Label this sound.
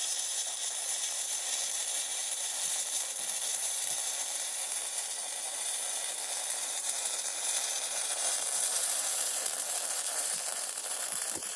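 welding arc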